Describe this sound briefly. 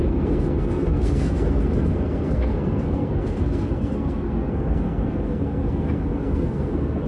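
Light-rail car running along the track, heard from inside the passenger cabin: a steady rumble with a low hum.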